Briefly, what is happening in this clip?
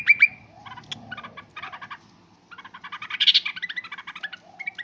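Yellow-vented bulbul (trucukan) calling noisily: bursts of harsh chattering notes, broken by several longer runs of fast, bubbly rising trills. A faint steady hum runs underneath.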